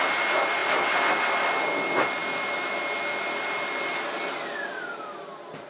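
Hose-type pet blow dryer running with a steady rush of air and a high whine. About four and a half seconds in it is switched off and the motor winds down, its whine falling in pitch as the air noise fades.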